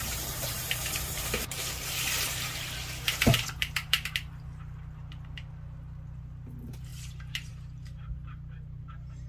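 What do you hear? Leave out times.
Kitchen tap running into a stainless steel sink.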